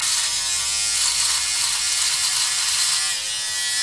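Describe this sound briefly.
Electric beard trimmer buzzing as it cuts through a full beard, with scratchy clicks and its pitch shifting now and then.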